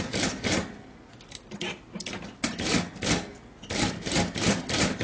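Unicorn sewing machine stitching in three short runs, starting and stopping with a pause of about a second and a half after the first run.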